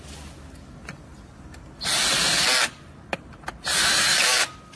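Electric drill with a screwdriver bit driving screws into a plastic pump-controller housing, in two short runs, each under a second, about two seconds apart.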